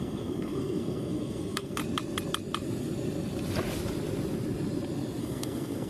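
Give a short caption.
Gas-fired camp stove burner under a Trangia-style cook set, hissing steadily.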